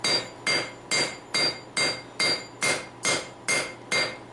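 Hand hammer striking red-hot steel on a Peter Wright anvil in a steady rhythm of about two and a half blows a second, each blow with a bright metallic ring. The bar is being drawn out to spread it in width for a froe blade.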